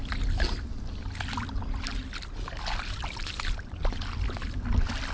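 Irregular splashing and sloshing of footsteps wading through shallow water over sand, with a low wind rumble on the microphone.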